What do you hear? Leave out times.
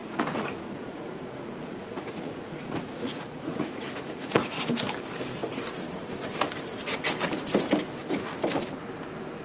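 Cardboard packaging being handled and lifted out of a shipping box.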